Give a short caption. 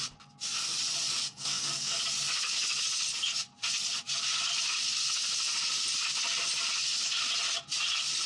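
Compressed-air blow gun blasting aluminium chips off machined parts in a CNC mill enclosure: a loud hiss in long blasts, broken by a few short releases of the trigger.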